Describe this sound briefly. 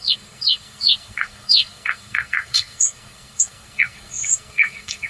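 Thrush nightingale singing.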